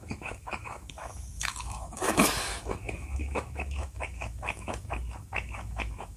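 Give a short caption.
A person chewing mouthfuls of rice and tofu from doenjang stew, a steady run of small wet mouth clicks and crunches.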